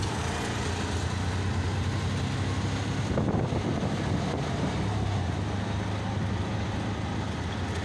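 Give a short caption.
Auto-rickshaw (tuk-tuk) engine running steadily with a constant low hum as it drives through town traffic, heard from inside the open passenger cab.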